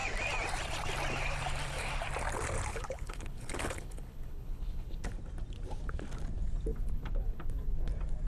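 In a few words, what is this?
fish splashing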